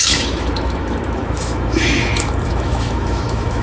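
Tomato pieces dropping into a large pot of broth: a short splash about a quarter-second in and a softer one about two seconds in, over a low steady hum.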